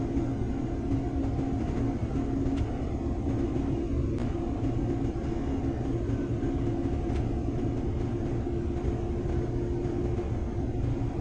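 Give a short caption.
Steady drone inside the cab of a Case IH 2588 combine harvesting soybeans: engine and threshing machinery running under load, with a couple of held tones over a deep rumble. The unloading auger is running, emptying beans into a grain cart alongside.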